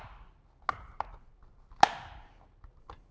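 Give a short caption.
Black plastic wiring-chase cover being pressed and snapped back into place along a Harley-Davidson touring motorcycle's frame.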